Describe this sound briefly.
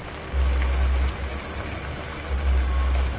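Seasoned braising liquid, almost boiled dry, bubbling and sizzling in a wok of chicken pieces, a steady hiss.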